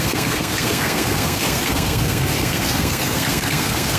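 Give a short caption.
Heavy rain falling steadily: a dense, even hiss with scattered sharp ticks of drops striking nearby surfaces.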